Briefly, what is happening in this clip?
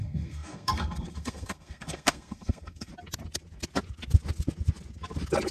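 Hands connecting a water supply line under a toilet tank, threading the coupling nut onto the fill valve's shank: irregular knocks and rubbing.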